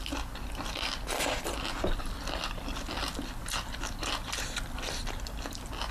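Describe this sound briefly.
Close eating sounds of two people: chewing and biting into rice and vegetables, with scattered small crunches and clicks.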